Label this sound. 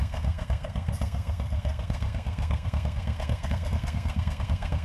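tractor engine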